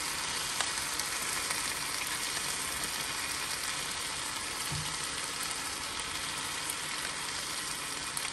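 Steak frying in a pan, a steady sizzle.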